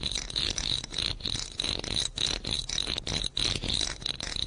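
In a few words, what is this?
scratching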